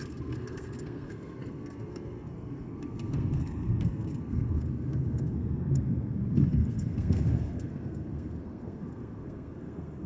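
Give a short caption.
Steady road and engine noise of a moving car heard from inside the cabin, a low rumble that swells and fades now and then.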